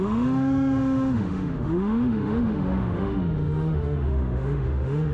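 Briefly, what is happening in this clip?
Snowmobile engine revving up and down over and over as it is ridden through deep powder snow, the throttle constantly worked.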